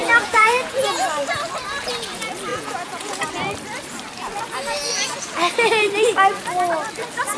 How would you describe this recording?
Zoom H4n, 90° - recorded late afternoon by Stechlinsee as people played in the lake